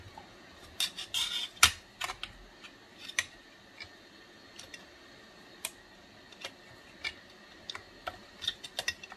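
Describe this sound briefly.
Scattered small clicks and taps of a screwdriver and small metal parts as a 2012 Mac Mini is reassembled.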